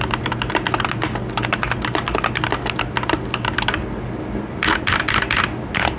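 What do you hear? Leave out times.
Stock Keychron K4 mechanical keyboard with Gateron Red linear switches being typed on: a steady, irregular clatter of keystrokes.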